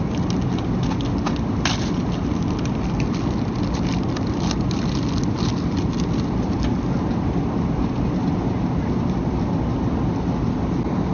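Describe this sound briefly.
Steady low rush of jet airliner cabin noise.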